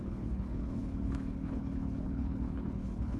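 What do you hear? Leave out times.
Engine Alliance GP7200 turbofans of an Airbus A380 running steadily at raised power, heard inside the cabin: a loud low rumble with several steady droning tones.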